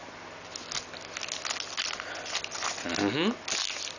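Foil wrapper of a Panini Rookie Anthology hockey card pack crinkling as it is handled and torn open: a run of short, sharp crackles, loudest near the end.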